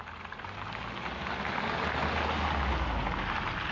Sound effects > Vehicles
a combustionengine car driving by
car, combustionengine, driving